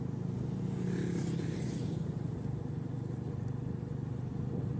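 Motorcycle engine running steadily at road speed. About a second in, another vehicle passes close by with a brief swell of noise.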